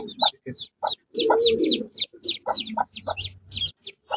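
Chicks peeping: a run of short high chirps, each dropping in pitch, several a second, with an Aseel hen's low clucks in between.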